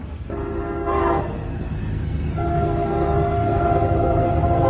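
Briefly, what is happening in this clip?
Diesel locomotive's multi-chime air horn over the low rumble of a passing train.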